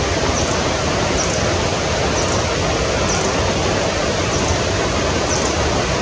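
A steady rushing noise, with faint high chip notes from a small bird about once a second.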